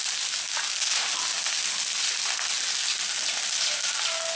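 Trash fire burning with a steady hiss and dense fine crackling, with one sharper pop about two and a half seconds in.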